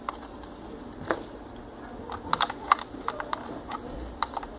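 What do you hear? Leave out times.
Scattered sharp plastic clicks and taps from handling an alarm control panel.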